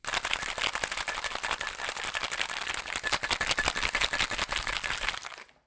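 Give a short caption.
A margarita being mixed: ice and glass clinking and clattering.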